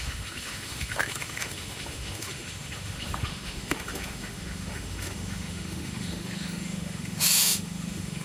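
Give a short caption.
Shallow stream water trickling and splashing around stones being stacked to dam it.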